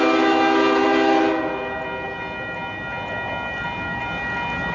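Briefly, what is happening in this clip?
Five-chime Nathan K5HL air horn on a BNSF GE ES44DC locomotive sounding the grade-crossing signal: two long blasts, a short one.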